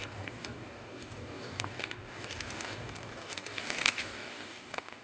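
Plastic Laffy Taffy candy bag crinkling lightly as it is handled, in scattered small crackles that come a little thicker about three and a half seconds in.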